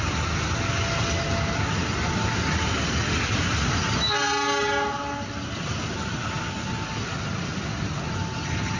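KAI passenger coaches of the Kamandaka train rolling past at close range, their wheels on the rails making a steady loud rumble. A train horn sounds one short chord about four seconds in.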